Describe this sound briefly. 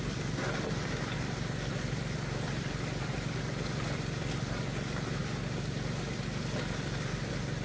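Small engine of the water pump feeding a high banker sluice, running steadily under the rush of water through the sluice box.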